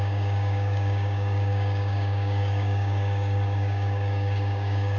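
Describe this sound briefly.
Scheppach DP18 Vario bench drill press running at low speed, a steady electric motor hum with a few constant higher tones, as its Morse taper arbor is sanded clean with emery paper.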